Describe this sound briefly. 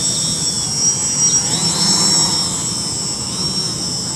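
OFM-450 quadcopter's brushless motors and propellers whining as it lifts off the ground and flies off.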